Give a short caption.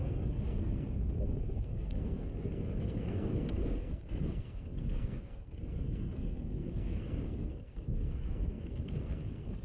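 Wind buffeting an action camera's microphone on a mountain bike descending a loose dirt trail at speed, mixed with the rumble and rattle of the tyres and bike over the ground.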